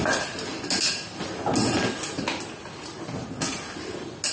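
Hands kneading chocolate chip cookie dough in a stainless steel bowl: the bowl clinks and knocks at irregular moments, about half a dozen times, the sharpest about two seconds in and near the end, with soft handling of the dough between them.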